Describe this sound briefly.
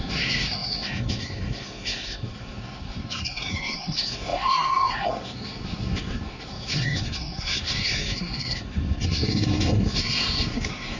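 A flock of gulls calling: many short, overlapping squawks throughout.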